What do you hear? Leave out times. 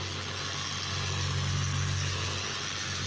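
Handheld orbital sander running steadily while wet-sanding a scratch out of a vanity countertop. Its low hum and hiss swell and dip as the pad is pressed and moved over the surface.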